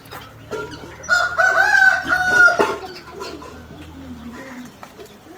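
A rooster crowing once: one long call of about a second and a half, starting about a second in.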